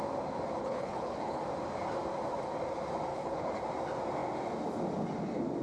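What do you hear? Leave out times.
London Underground 1972 Tube Stock train running through a tunnel, heard from inside the car: a loud, steady rumble of wheels and motors.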